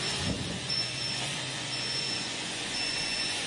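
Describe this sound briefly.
Steady machine-shop noise from enclosed CNC machining centres running on an automated production line.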